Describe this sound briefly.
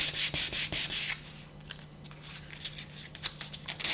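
Split piece of reed cane being sanded on its inside with fine-grit sandpaper.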